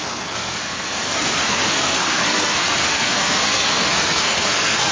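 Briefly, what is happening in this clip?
Small waterfalls splashing over rocks into a pool.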